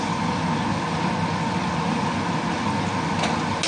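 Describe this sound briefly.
A steady mechanical hum.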